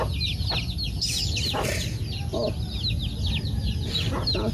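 Birds chirping: many quick, short falling chirps that overlap without a break. There are two brief rustles a little over a second in and again about two seconds in.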